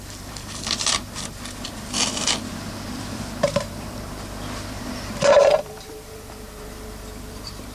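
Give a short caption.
Fingers peeling the skin off a cooked beetroot make several short scratchy rasps.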